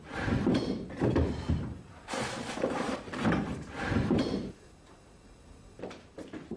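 Drawers and doors of a wooden sideboard being pulled open and banged shut as someone rummages through it, a run of knocks and bangs for about five seconds, then only a few faint knocks.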